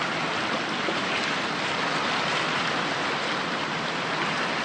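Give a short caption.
Rushing of wind and water lapping on the shore.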